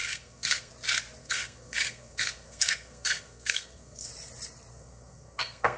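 Salt being dispensed into a pot of soup from a salt dispenser in a run of short, evenly spaced strokes, a little over two a second, that stop about four seconds in; a single click follows near the end.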